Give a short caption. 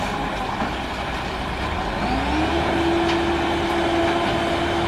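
Multirotor drone's motors and propellers humming, the pitch holding steady.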